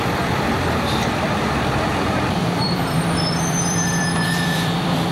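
Fire engine's motor and pump running steadily, with a steady low drone coming in about two and a half seconds in and a few short high whistling tones near the middle.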